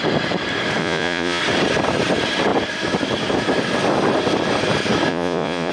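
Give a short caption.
F/A-18 Hornet jet engines (twin General Electric F404 turbofans) running on the ground: a steady turbine whine over a loud rushing noise.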